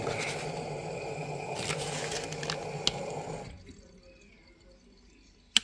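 LG washer-dryer running normally with its new door lock switch: a steady low hum and rumble that cuts off suddenly about two-thirds of the way through. A single sharp click near the end.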